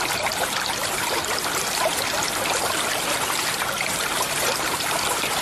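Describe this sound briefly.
Running water of a stream, a steady, even rush with no change in level.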